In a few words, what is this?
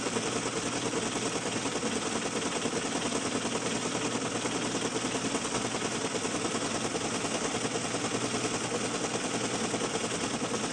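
tape punch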